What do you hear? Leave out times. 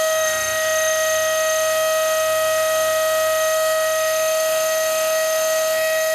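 Ducted fan whining as it finishes spinning up.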